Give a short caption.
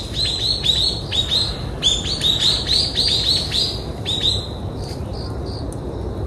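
A bird calling.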